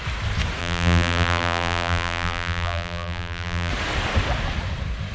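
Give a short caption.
Small waves washing on a sandy beach.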